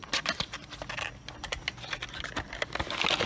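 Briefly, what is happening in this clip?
A small cardboard retail box being opened and its clear plastic insert tray handled out.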